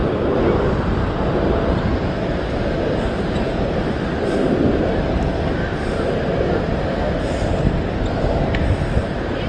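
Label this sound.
wind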